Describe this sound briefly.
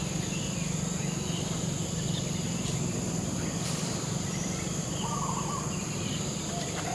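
Steady high-pitched drone of forest insects.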